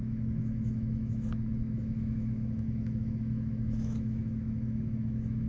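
Central air conditioning running: air blowing steadily out of a supply register close to the microphone, with a steady low hum.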